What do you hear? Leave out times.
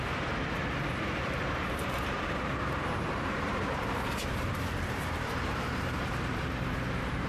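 Road traffic in the background.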